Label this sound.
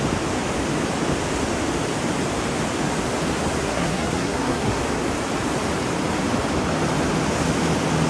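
ocean waves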